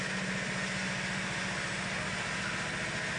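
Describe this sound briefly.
A glue-spraying composite machine for non-woven cotton running: a steady mechanical hum of its motors and rollers, with a few steady low tones.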